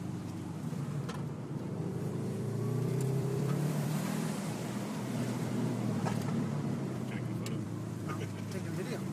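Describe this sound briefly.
Subaru WRX's turbocharged flat-four engine heard from inside the cabin while driving.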